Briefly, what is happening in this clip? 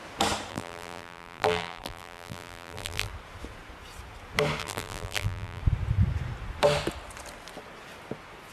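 Axe chopping and splitting firewood.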